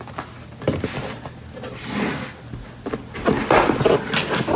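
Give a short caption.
White cardboard Apple box being opened.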